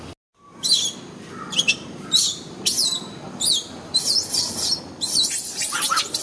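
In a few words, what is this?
bird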